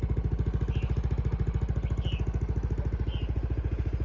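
Yamaha NMAX scooter's single-cylinder engine idling steadily, with an even, fast pulse of about a dozen beats a second.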